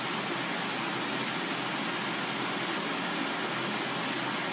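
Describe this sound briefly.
Steady, even hiss of room noise with a faint low hum under it, and no distinct events.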